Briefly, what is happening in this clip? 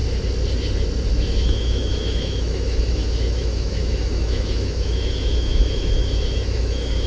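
Crickets trilling.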